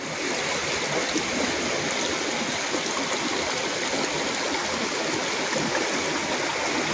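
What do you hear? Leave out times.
Shallow forest stream running and gurgling over rocks, a steady rush of water.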